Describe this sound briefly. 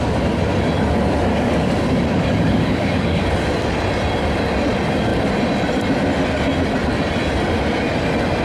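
Canadian National mixed freight train rolling steadily past: a loud, continuous rumble and clatter of covered hopper cars' wheels running over the rails.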